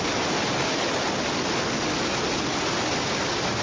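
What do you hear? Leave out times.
Steady, loud rush of wind over the microphone of a camera worn by a speedflying pilot in fast flight.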